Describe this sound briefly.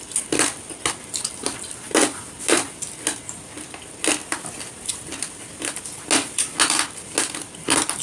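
Close-miked eating: irregular chewing, crunching and mouth clicks as a man eats rice and fried food by hand, with his fingers working rice on a metal plate.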